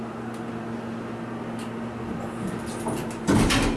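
Elevator car doors sliding partly open after a single quick tap of the door-open button in fire service Phase II 'peek' mode, where the doors reclose unless the button is held. A steady hum runs underneath, with a louder burst of noise near the end.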